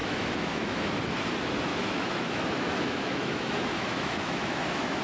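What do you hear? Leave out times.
Ocean surf washing and foaming over a rocky shore, a steady rush of breaking water.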